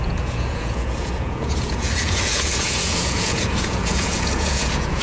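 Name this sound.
paper wrapper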